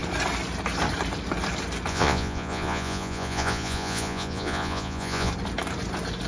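Wooden spatula stirring a simmering tomato sauce in a nonstick frying pan, with irregular light clicks and taps of the spatula against the pan over the bubbling of the sauce.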